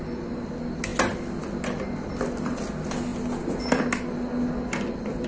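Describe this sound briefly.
Plastic poultry feeder parts clicking and knocking as a hanging chick feeder's hopper, feeding pan and pipe are handled and fitted together, in irregular light clicks over a faint steady hum.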